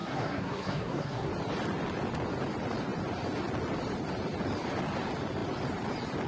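A Duronto Express passenger train's coaches rushing past at speed on the next track, close alongside a moving train. Heavy wind buffets the microphone.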